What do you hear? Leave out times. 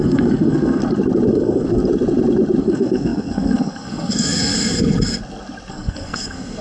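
Scuba diver breathing through a regulator underwater.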